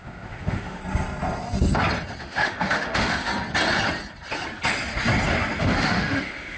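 Loaded railway dump cars derailing and overturning: a rolling crash of steel wagons, with repeated clanks and scraping metal, loudest through the middle.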